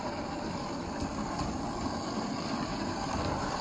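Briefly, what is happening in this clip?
RC scale crawler running over gravel and rock: the whine of its 540 45T brushed motor and geared drivetrain, with tyres crunching on the stones.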